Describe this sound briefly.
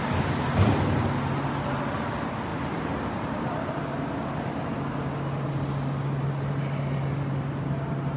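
Montreal metro Azur train pulling out of the station.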